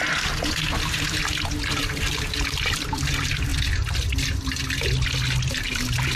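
E-mountain bike riding over a rough trail: tyres crackling on gravel and stones, with a low hum from the bike's drive.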